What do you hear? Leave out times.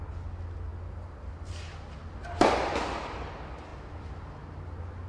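A tennis ball bouncing faintly a couple of times on a clay court.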